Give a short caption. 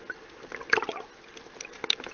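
Underwater sound picked up by a snorkeler's submerged camera: muffled water movement with irregular bubbling pops and clicks, some of them sharp and loud.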